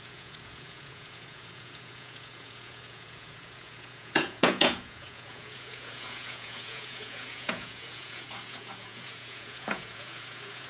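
Thick masala paste sizzling in hot oil in a frying pan, just splashed with vinegar, as it is stirred; the sizzle brightens about halfway through. Sharp knocks of the spoon against the pan, three in quick succession a little before halfway, then two single ones later.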